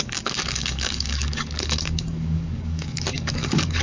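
Clear plastic bag around a mascara crinkling and crackling as it is handled, in quick irregular crackles with a pause in the middle and one sharp click near the end. A faint low hum runs underneath.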